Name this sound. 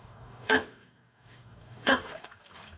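sledgehammer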